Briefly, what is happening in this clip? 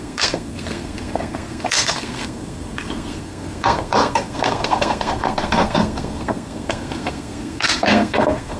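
Irregular clicks and knocks from hands and a screwdriver working on an opened iMac's internals.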